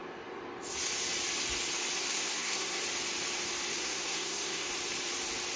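A raw steak goes into a hot, greased cast-iron skillet about half a second in and sizzles steadily.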